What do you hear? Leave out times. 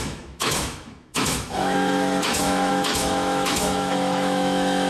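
Pneumatic nail gun firing about six sharp shots into wooden ceiling panels.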